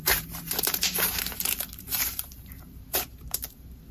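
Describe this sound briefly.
Hands squishing, folding and stretching a jelly slime as clay is mixed into it. The slime gives off many irregular crackly clicks and pops.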